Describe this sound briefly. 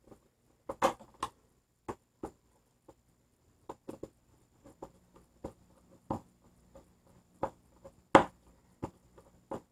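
Screwdriver turning the cord-clamp screws on the back of a heavy-duty electrical plug: a string of sharp, uneven clicks and ticks as the screws are cranked down tight.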